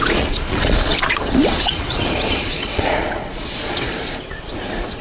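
Water sloshing and splashing against the side of a boat as a large musky is held in the river to be released, with a few light knocks and clicks.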